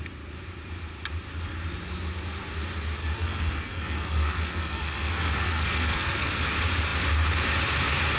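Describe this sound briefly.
Arctic Cat M1100 Turbo snowmobile engine running under throttle while riding over snow.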